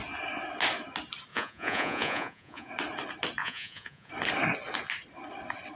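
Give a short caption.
Fingers picking and pulling at the tape seal of a cardboard power-supply box: irregular sharp clicks and short scratchy rustles of cardboard and tape.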